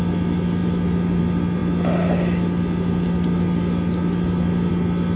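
Steady low electrical hum, with a brief faint rub about two seconds in and a single faint click near the end.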